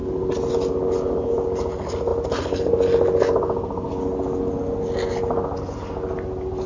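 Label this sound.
paper towel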